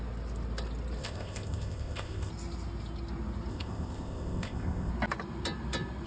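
Gathiya frying in a pan of hot oil, sizzling steadily, with a few sharp clinks, most of them near the end.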